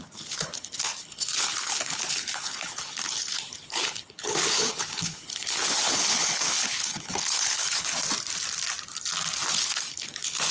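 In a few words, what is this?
plastic wrapping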